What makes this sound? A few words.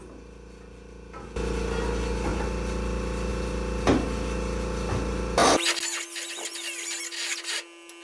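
air tool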